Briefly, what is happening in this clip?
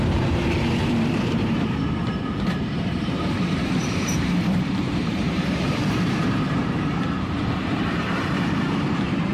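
British Rail Class 37 diesel locomotive 37264.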